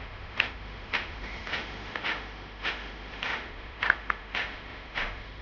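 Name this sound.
footsteps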